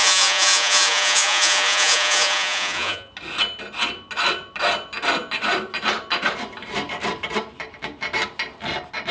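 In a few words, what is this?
grinder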